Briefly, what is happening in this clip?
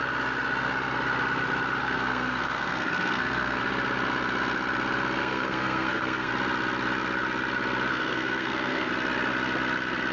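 Massey Ferguson tractor's diesel engine running steadily under load, pulling a trailer through deep mud, with a constant high whine over the engine note.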